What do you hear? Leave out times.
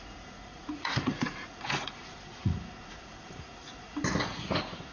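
Scattered metallic clinks and light knocks, about eight at irregular intervals, as metal engine parts and hand tools are handled around the water pump during a timing-belt job.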